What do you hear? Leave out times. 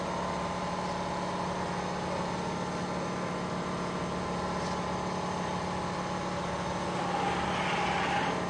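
Steady mechanical drone of machinery running in a car-detailing bay.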